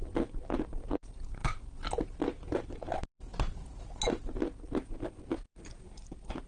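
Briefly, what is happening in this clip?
Biting and chewing a crunchy white dessert.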